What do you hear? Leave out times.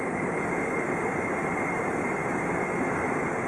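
Boeing 777-200's GE90 turbofan engines running, heard from inside the passenger cabin as a loud, steady rush of engine noise with a thin steady whine on top.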